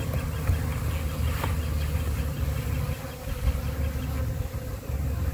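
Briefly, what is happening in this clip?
Honey bees buzzing steadily around an open hive.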